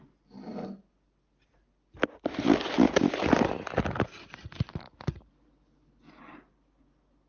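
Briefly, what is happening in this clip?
Wooden chair being pulled out, scraped and knocked against the floor and table as someone sits down, in several separate bursts.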